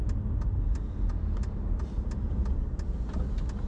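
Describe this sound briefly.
Car driving on city streets, heard from inside the cabin: a steady low rumble of engine and tyres.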